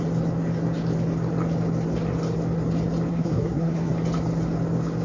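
Metal tongs clicking faintly a few times as pieces of cooked sausage are dropped into a pot of simmering soup, over a steady low hum.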